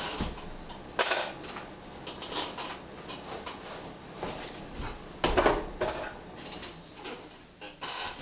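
Irregular knocks, clinks and rustles as a porcelain bowl and a broken hacksaw blade are handled, the loudest about a second in and about five and a half seconds in.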